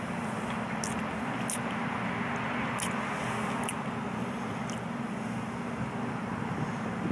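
Steady low drone of distant road traffic, with a few faint, short high clicks scattered through it.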